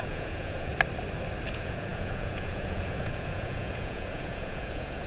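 Steady noise of a heavy downpour of rain, with a low rumble underneath and one sharp click about a second in.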